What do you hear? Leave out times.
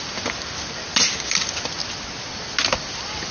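Machete chopping at a wooden stick.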